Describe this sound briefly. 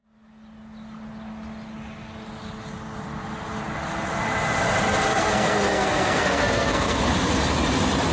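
A train passing with its horn sounding. A steady low horn tone grows into a louder rush as the train goes by, and the horn's pitch falls as it passes.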